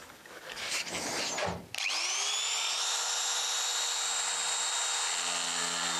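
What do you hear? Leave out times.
Handheld electric sheet metal shear.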